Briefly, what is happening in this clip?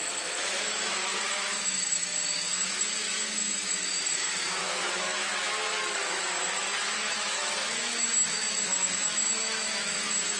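DJI Flamewheel F450 quadcopter's four electric motors and propellers spinning up and hovering: a steady buzzing whine whose pitch wavers as the motors keep adjusting.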